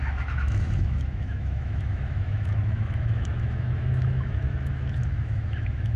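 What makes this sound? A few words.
wind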